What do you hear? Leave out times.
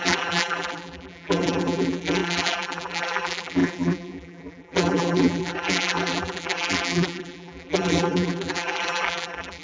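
A firework cake firing coconut (palm) and chrysanthemum shells in a steady sequence.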